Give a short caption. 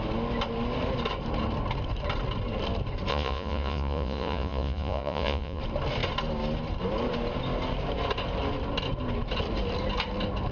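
Toyota pickup rally truck's engine under hard acceleration, heard from inside the cab: the revs climb and drop again and again as it shifts through the gears. Throughout there is a constant low rumble with frequent short rattles and knocks from the truck running over a rough dirt track.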